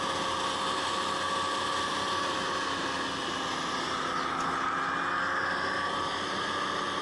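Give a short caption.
Aerocruiser SA-1100 hovercraft running steadily under way across open water, its engine note drifting slightly up and down over a continuous hiss.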